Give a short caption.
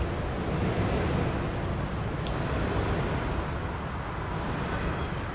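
Steady high-pitched insect chorus droning without a break, over a steady low background rumble.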